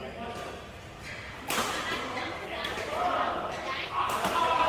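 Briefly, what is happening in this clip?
Badminton rally.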